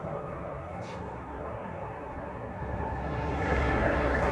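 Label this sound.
truck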